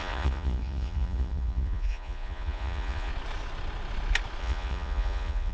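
Strong wind buffeting the microphone over a wheel loader's engine idling. One short click about four and a half seconds in.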